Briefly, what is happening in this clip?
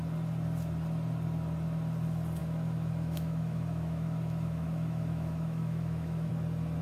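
A steady low mechanical hum with a faint regular pulsing beneath it, and a few faint ticks.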